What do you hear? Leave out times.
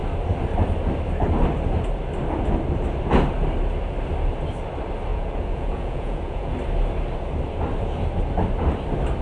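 Passenger train running along the track, heard from inside the carriage: a steady low rumble of the wheels with occasional clicks.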